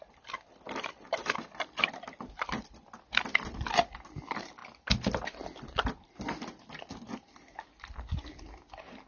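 A dog's metal chain leash and collar clinking in many short, irregular clicks as it moves, mixed with the dog licking snow and chewing a pork trotter bone. The clicks thin out near the end.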